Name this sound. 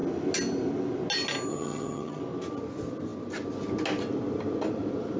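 hammer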